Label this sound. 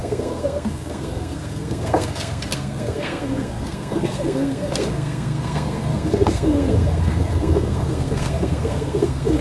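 pigeon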